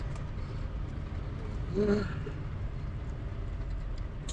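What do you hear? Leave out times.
Semi-truck's diesel engine running as a steady low rumble inside the cab while the truck rolls slowly.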